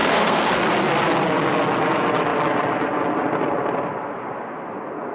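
Nike Hercules surface-to-air missile launch: the solid-fuel rocket motors' loud rushing roar from lift-off, with some crackle. It starts to fade about three and a half seconds in, the high end dropping away first, as the missile climbs away.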